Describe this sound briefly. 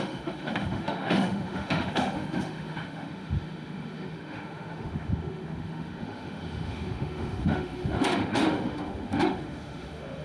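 Hitachi excavator's diesel engine running steadily while it digs and loads soil into a dump truck.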